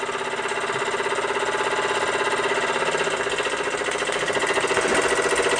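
Albury Manor Mark IV model steam engine, a single oscillating-cylinder engine with a brass flywheel, running on steam with a rapid, even beat that grows slightly louder.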